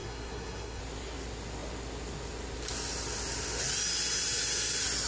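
Cordless drill boring through a small black plastic part: a click a little past two and a half seconds in, then the drill speeds up with a rising whine about three and a half seconds in and runs for about a second and a half before it stops as the bit breaks all the way through.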